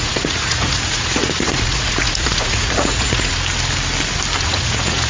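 Steady rain falling: an even hiss with many separate drops ticking close by, over a faint low steady hum.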